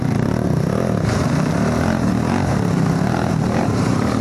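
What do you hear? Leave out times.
Enduro dirt bike engines revving up and down as the bikes pick their way over rocks and up a steep dirt trail.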